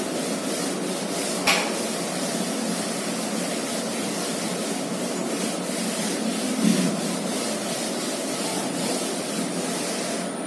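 Chalkboard duster rubbing back and forth across a chalkboard in repeated wiping strokes, with a single sharp knock about one and a half seconds in; the wiping eases off near the end.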